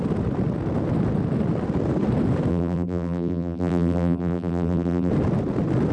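Wind buffeting the microphone: a loud, rumbling, gusting noise that starts abruptly and keeps going, heaviest in the low end.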